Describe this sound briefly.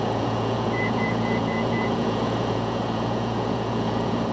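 A Cessna 172's piston engine and propeller running steadily, heard inside the cabin.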